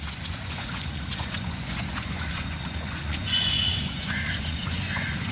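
Open-air paddy-field ambience: a steady low wind rumble on the microphone, light splashes and squelches as rice seedlings are pushed into the flooded mud, and three short high calls in the second half.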